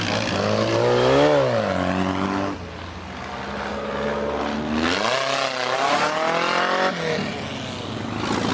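Off-road buggy engines revving hard as the buggies accelerate past on a dirt road, the pitch climbing and then falling away twice, about half a second in and again about four and a half seconds in.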